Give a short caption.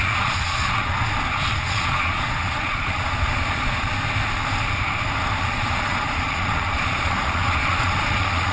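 Wind rushing over a helmet-mounted camera on a fast downhill bicycle ride: a steady rush with a low rumble underneath.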